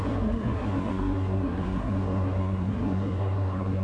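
Fishing boat under way at speed: its engine runs with a steady drone, mixed with the rush of water from the churning wake.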